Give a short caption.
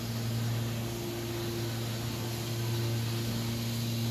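Factory machinery in a print shop running steadily: a low hum with a few steady tones over it and a broad hiss, and a faint, regular ticking.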